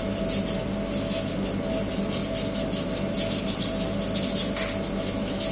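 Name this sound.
paintbrush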